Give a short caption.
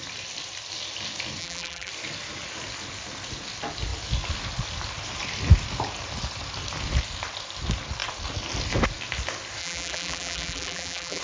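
Sliced shallots, tomato and red chillies sizzling in hot oil in a wok over high heat.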